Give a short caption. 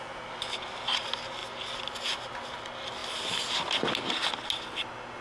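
Scattered sharp clicks and light knocks from handling around a parked motorcycle.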